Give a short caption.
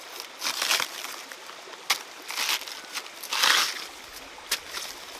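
A knife cutting and stripping the fibrous layers off a banana pseudostem.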